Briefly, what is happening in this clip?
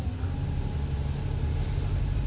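Single-deck bus heard from inside the cabin: the diesel engine idles.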